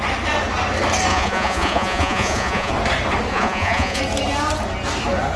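Busy restaurant dining room: indistinct chatter of other diners over a steady low hum.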